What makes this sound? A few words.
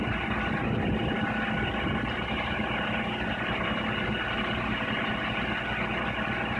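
bus engine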